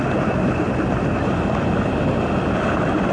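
Steady riverside ambience: a wide river's water and wind on the microphone, with a faint steady hum over it.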